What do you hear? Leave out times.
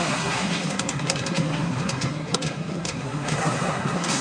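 Chevrolet Corsa Sedan cruising on the highway, heard from inside the cabin: a steady engine drone and road noise, with oncoming trucks passing close by and scattered light clicks.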